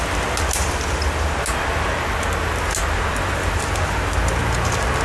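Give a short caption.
A handful of light plastic clicks as gloved fingers work a flat ribbon cable into its connector on a laptop motherboard, over a steady low hum.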